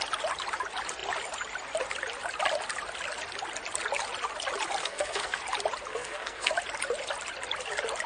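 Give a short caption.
Aquarium air stone bubbling steadily, a continuous fizzing trickle of many small bubbles rising through the tank water.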